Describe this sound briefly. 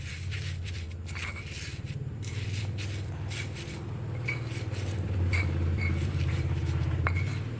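Stone pestle grinding and scraping turmeric bait paste and crushed wafers in a stone mortar, with light clicks of stone on stone.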